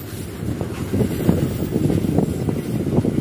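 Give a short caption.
Passenger coaches of a diesel-hauled local train rolling past close by, wheels rumbling on the track with irregular clicks and knocks from the rail joints.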